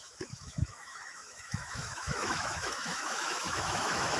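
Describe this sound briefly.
Small sea waves washing and splashing over shoreline rocks, rising and falling.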